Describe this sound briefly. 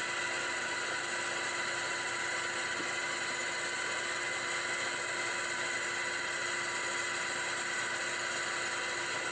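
Steady aircraft engine noise with several constant whining tones over an even rush, unchanging throughout.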